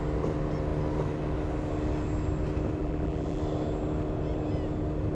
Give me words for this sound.
Soundscapes > Urban
AMBNaut-ZH6 Ambience, Nautical, River harbor, vehicles pass by, boats, motorcycles, cars, birds sing, people pass by, portuguese, walla FILI URPRU
Ambiência. Porto, tarde, gaivotas, barcos, motos e carros passando, perto do rio, sirenes, ruído da cidade, urbano, pessoas passando, português. Gravado no Centro de Manaus, Amazonas, Brasil. Gravação parte da Sonoteca Uirapuru. Em stereo, gravado com Zoom H6. // Sonoteca Uirapuru Ao utilizar o arquivo, fazer referência à Sonoteca Uirapuru Autora: Beatriz Filizola Ano: 2025 Apoio: UFF, CNPq. -- Ambience. Harbor, afternoon, seagulls, boats, motorcycles and cars pass by, near river, city hum, urban, people pass by, portuguese. Recorded at Downtown Manaus, Amazonas, Brazil. This recording is part of Sonoteca Uirapuru. Stereo, recorded with the Zoom H6. // Sonoteca Uirapuru When using this file, make sure to reference Sonoteca Uirapuru Author: Beatriz Filizola Year: 2025 This project is supported by UFF and CNPq.
ambience, barcos, birds, brazil, bus, car, city, field-recording, general-noise, harbor, honk, moto, motorcycle, pass-by, porto, rumble, sirens, soundscape, traffic, transito, vehicles, vozerio, walla